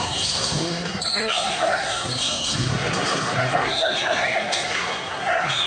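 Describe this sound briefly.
Basketball game sounds in a large gym: a ball bouncing on the hardwood court as it is dribbled, with players and spectators calling out indistinctly, all echoing in the hall.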